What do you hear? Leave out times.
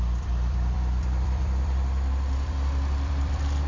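Scania torpedo truck's diesel engine running steadily with a low, even drone, heard from inside the cab, with a few light clicks.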